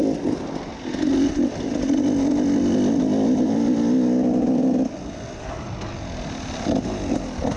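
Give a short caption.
Enduro motorcycle engine pulling along a dirt trail, the throttle opening and closing so the engine note rises and falls in long pulls.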